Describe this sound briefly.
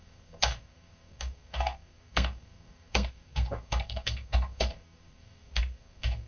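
Typing on a computer keyboard: about seventeen separate keystrokes at an uneven pace, some in quick runs, over a faint steady hum.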